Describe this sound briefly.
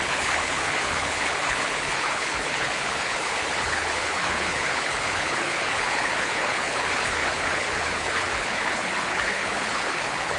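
Steady rush of a small mountain stream cascading over rocks.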